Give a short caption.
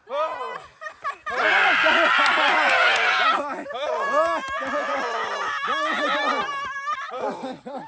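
Several people chanting and shouting in rhythmic, overlapping voices.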